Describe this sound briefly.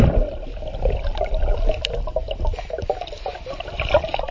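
Underwater sound through an action camera's waterproof housing: rumbling, gurgling water with knocks and scrapes from a gloved hand and pole spear grappling an octopus on the reef.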